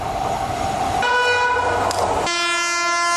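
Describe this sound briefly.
Electric locomotive air horns sounding as express trains run through: three long horn blasts, the last one lower-pitched, each starting and stopping abruptly. Between the first two blasts there is the rumble of a train running past.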